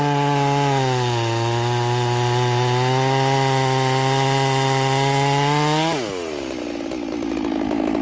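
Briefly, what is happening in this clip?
G466 two-stroke chainsaw at full throttle cutting through a big log, its pitch dipping under load a few times and picking up again.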